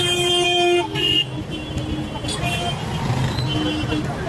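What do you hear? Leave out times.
Street traffic and crowd noise.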